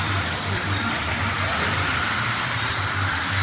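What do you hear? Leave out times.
Electric stock-class RC buggies racing on an indoor dirt track: a steady whir of motors and tyres, with a few sharp clacks as cars land jumps or crash.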